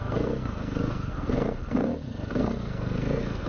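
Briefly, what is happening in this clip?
Dirt bike engine running as the bike is ridden along a rough woodland trail, its sound swelling and easing as the throttle changes.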